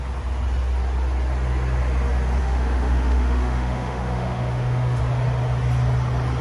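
A low, steady engine hum from an unseen motor, its pitch stepping up about halfway through.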